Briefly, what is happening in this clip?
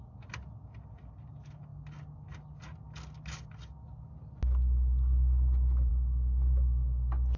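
Hands fitting an Intec carbon-fibre tail-light housing into a Subaru BRZ's rear body and fastening it from inside the trunk: scattered clicks and scrapes over a steady low rumble.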